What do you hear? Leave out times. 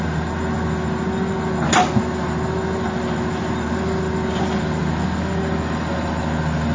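Heavy machine's diesel engine running at a steady drone.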